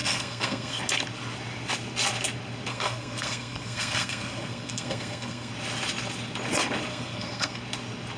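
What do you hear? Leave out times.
Irregular small clicks, taps and rustles over a steady low hum.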